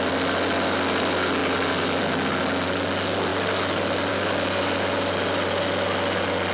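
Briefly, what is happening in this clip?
Stump grinder running steadily at working speed, its engine hum under a dense grinding noise as the cutter wheel chews through the roots holding a rootball.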